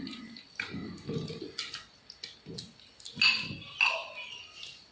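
A metal spoon clinking and scraping against a clear bowl as cut mango is spooned into a plastic blender jug: several light clinks and soft thuds, spaced about a second apart.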